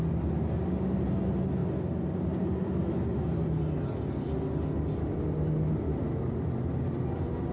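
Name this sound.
bus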